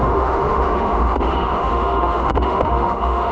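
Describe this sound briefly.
Wind rushing over a bicycle-mounted camera's microphone, with road and tyre noise and small rattles and knocks from bumps while riding.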